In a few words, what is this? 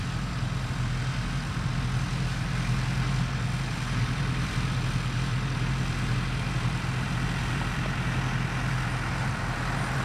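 tractor engine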